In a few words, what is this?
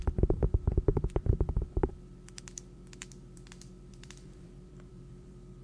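tapping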